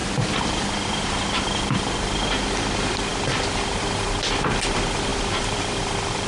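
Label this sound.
room tone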